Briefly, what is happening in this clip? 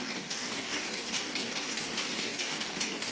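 Automatic paper cup counting and packing machine running: a steady mechanical clatter thick with rapid ticking.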